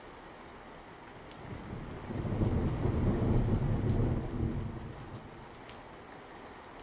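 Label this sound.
thunderstorm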